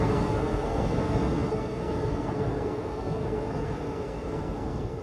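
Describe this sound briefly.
A train passing over a steel railway bridge overhead.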